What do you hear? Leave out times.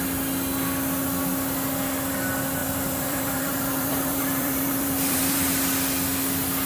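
Amada Vipros Z turret punch press standing idle with its motor running: a steady hum with one constant low tone over a rumbling machine noise, and no punching strokes.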